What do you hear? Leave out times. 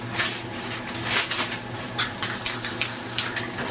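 Spray painting at work: short hisses of aerosol paint cans, with sharp knocks and clatter of cans and tools against the surface, over a steady hum.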